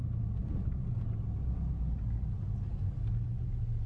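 Steady low rumble of a car moving slowly, heard from inside the cabin: engine and road noise.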